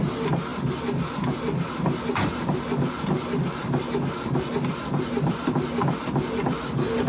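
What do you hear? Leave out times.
Canon PIXMA G3270 MegaTank inkjet printer printing a 4x6 photo: a steady hum with a fast, even mechanical rhythm as the carriage and paper feed run.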